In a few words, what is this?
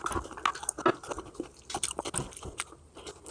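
chewing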